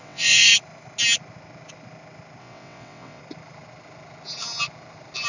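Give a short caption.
Kupa Manipro electric nail drill (e-file) filing an acrylic nail.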